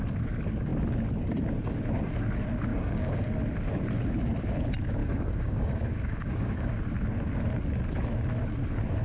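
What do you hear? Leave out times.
Steady rumble of an electric mountain bike's knobby tyres rolling over a dirt and gravel trail, mixed with wind buffeting the bike-mounted action camera's microphone.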